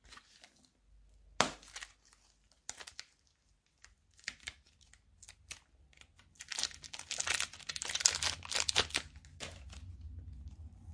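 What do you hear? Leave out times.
Soft, airy modelling clay crackling and tearing as fingers unroll, squeeze and stretch it apart. Scattered sharp clicks.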